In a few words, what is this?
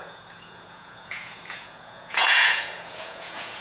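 water tap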